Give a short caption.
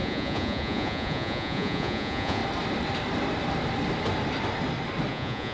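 London Underground electric train pulling out of the platform: a steady rumble of wheels on the track with a high whine from its motors.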